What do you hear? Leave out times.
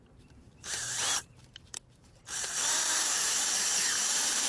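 Cordless drill/driver driving a large lag screw through a steel gate hinge into a pressure-treated wooden post.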